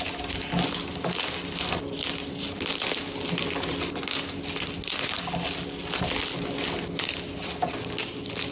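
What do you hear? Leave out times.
Hands squeezing and crumbling blocks of gym chalk, fresh and reformed, into chunks and powder: a dense run of crisp crunches and crackles.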